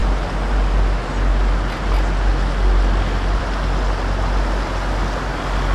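Steady rushing wind noise with a low rumble, as wind blows across the microphone on a moving open lift; a few short clicks near the end.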